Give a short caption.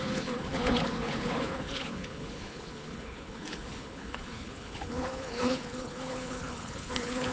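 Honeybees buzzing around an open hive, with single bees flying close past the microphone several times, their hum swelling and fading and bending in pitch as they pass.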